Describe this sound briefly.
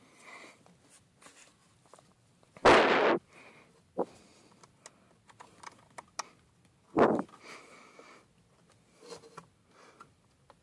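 Clicks, taps and rustles of hands working plastic wiring connectors and trim under a Volkswagen T5 Multivan's steering column.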